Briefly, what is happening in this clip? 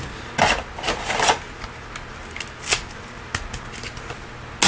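Soft rustles and light clicks of trading cards and a rigid plastic card holder being handled and set down on a table.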